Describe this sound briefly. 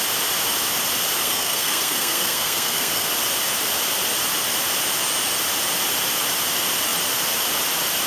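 Steady, unchanging high hiss with no separate sounds in it.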